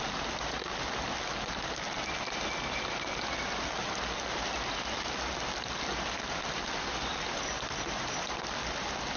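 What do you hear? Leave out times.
Rain falling steadily, a dense patter broken by sharp clicks of individual drops landing close by.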